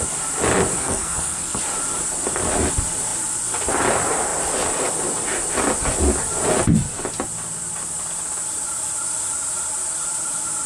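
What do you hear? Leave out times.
Rustling and light knocks of a rifle and gear being handled at a shooting bench.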